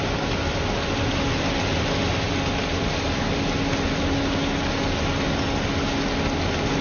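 Concrete vibrator running with a steady hum while it consolidates fresh concrete between and under buried conduits, working out air pockets, over a steady rushing background noise.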